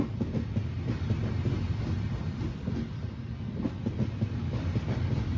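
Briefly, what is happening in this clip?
Double-deck regional electric train rolling slowly along the platform: a steady rumble of wheels on rail with clicks as the wheels cross rail joints, and a faint high squeal now and then.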